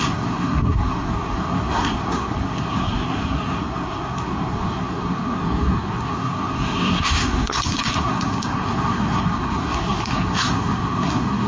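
Scattered clicks and taps from a fishing rod and metal calipers being handled on a tile floor while the rod tip is measured, the sharpest click about seven and a half seconds in, over a steady low hum.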